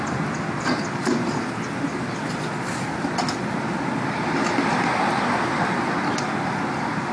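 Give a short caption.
A golden retriever mouthing a tennis ball in a stainless steel water bowl: water sloshing, with a few short sharp clicks and splashes.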